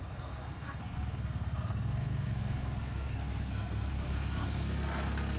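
A low, steady engine rumble from a motor vehicle running close by, growing louder about a second in and then holding.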